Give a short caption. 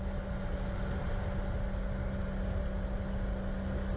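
Gyrocopter in flight: its engine and propeller drone at a steady pitch, with heavy wind rushing on the open-cockpit microphone.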